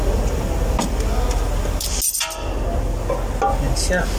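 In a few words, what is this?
ratchet wrench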